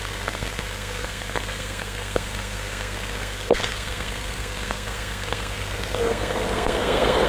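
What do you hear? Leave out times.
Hiss and low hum of a 16mm film soundtrack running over the countdown leader.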